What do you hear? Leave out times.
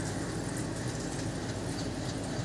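Steady rumbling railway platform noise, with no voices.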